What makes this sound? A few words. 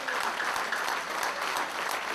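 crowd clapping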